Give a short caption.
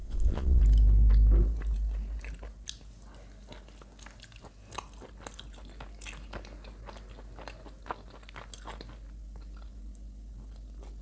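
Close-miked eating: biting into and chewing a spiced chicken drumstick, with many sharp wet mouth clicks.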